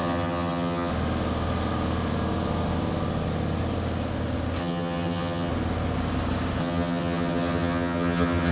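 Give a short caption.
1978 American LaFrance tiller ladder truck's 8V71 Detroit Diesel, a two-stroke V8, running as the truck drives.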